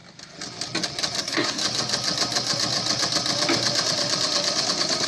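Domestic sewing machine stitching through layers of fabric: it starts about half a second in, picks up speed to a fast, even rattle of about ten stitches a second, and slows to a stop near the end.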